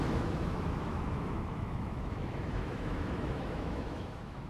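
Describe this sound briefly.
Ocean waves washing onto a shore in a continuous rush of surf. It swells, eases off.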